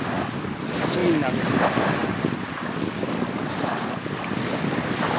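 Wind buffeting the microphone over small waves washing onto a sandy beach, as a steady rushing noise.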